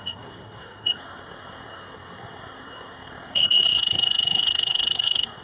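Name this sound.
leak detector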